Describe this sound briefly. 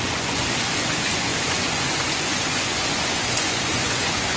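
Steady rain falling, a continuous even hiss with scattered faint drop ticks.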